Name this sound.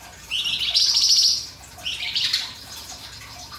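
songbird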